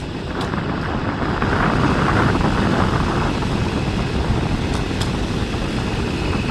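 Wind buffeting the microphone during a fast ride along an asphalt road: a steady rushing noise that swells a little about one and a half seconds in.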